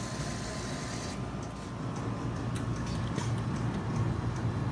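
ICEE frozen slush machine dispensing: a hiss as red slush pours from the tap for about the first second and a half, over a steady low machine hum. Then light plastic clicks as a dome lid is pushed onto the cup.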